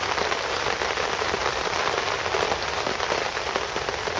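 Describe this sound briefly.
Steady rain falling on the surface of a lake, a dense, even hiss.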